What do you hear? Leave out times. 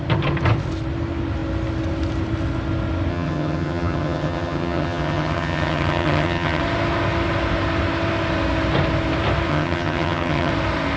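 A 308 excavator's diesel engine runs steadily while the machine works.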